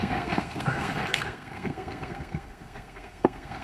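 Water sloshing and lapping in shallow water as a landing net holding a freshly caught carp is moved about at the bank, with irregular knocks and rustles from handling; the sloshing is busiest in the first second and a half.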